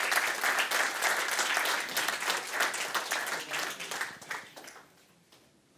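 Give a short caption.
Audience applauding.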